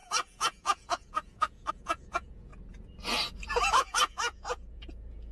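A man laughing hard in rapid cackling bursts, about four a second, then pausing and breaking into laughter again twice.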